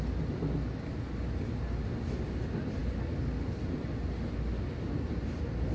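Steady low rumble of a Taiwan Railway EMU1200 electric multiple unit running at speed, heard from inside the passenger car.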